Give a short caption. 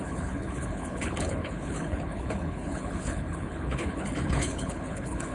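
Steady low background rumble with a few soft knocks and clicks from hands laying fish fillets on a bamboo tray and salting them.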